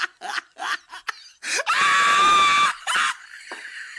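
A person laughing in short rapid bursts, then letting out a loud, high shriek held for about a second, followed by another short burst of voice.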